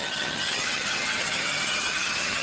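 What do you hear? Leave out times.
Cordless drill driving wood screws into a timber board through a double-ended PH2 bit with a magnetic coil. The motor whines under load in two long runs.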